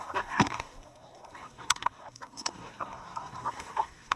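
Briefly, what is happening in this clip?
A flock of domestic hens and roosters clucking while they feed, with short repeated calls. Sharp clicks of beaks pecking at a metal pot come through the calls.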